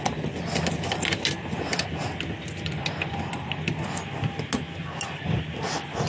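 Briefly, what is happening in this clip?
Scattered sharp clicks and light rattles of plastic wiring connectors and loom clips being handled and snapped into place, over a faint steady hum.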